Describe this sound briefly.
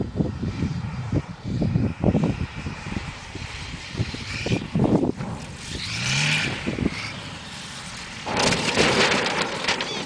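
Small propeller plane flying low, heard through a handheld microphone thick with wind buffeting and handling thumps.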